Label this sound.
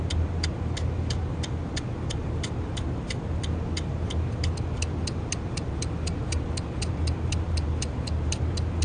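ticking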